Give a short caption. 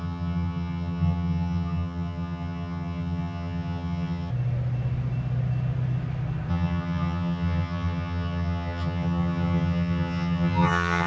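Metra commuter train's diesel locomotive approaching.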